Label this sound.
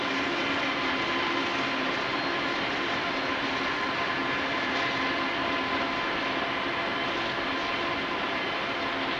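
steam locomotive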